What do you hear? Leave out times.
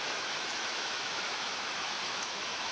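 Heavy rain falling steadily on the trees and wet street: a constant, even hiss.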